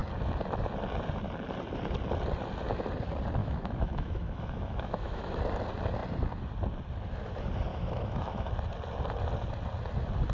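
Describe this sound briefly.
Onewheel electric board's single tyre rolling over a desert gravel trail: a steady gravelly rumble, with wind on the camera microphone.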